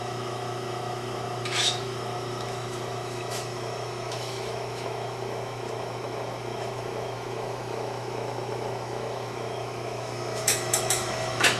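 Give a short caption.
Laboratory overhead mixer's electric motor running steadily, its shaft and impeller stirring liquid in a stainless steel pot, with a constant hum and whine.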